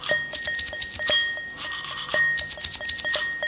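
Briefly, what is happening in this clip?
Toothbrush bristles scrubbing teeth close up on a microphone, in short rhythmic strokes that settle into an even, repeating beat.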